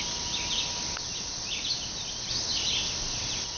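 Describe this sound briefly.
Steady high-pitched drone of insects in the woods.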